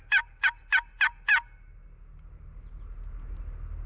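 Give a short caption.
Wooden turkey box call worked by hand.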